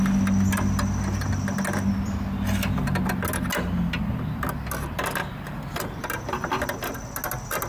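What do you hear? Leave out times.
Metal tool clicking and scraping against the terminals of a microwave oven's high-voltage capacitor and the steel chassis as the terminals are shorted. There is no snap of a discharge: the capacitor seems already discharged.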